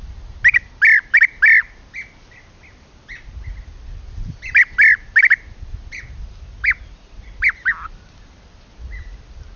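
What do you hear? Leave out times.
European bee-eaters calling: short calls, singly and in quick runs of three or four, scattered throughout.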